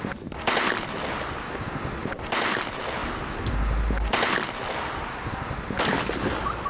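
Gunshots fired at the car in a staged attack: four sharp, loud shots about two seconds apart, with steady noise between them.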